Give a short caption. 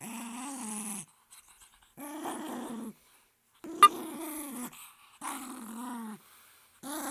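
A dog growling over a teddy bear toy in her mouth.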